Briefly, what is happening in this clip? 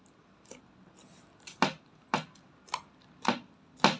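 Hands kneading and stretching glossy slime in a glass dish: soft sticky clicks and crackles.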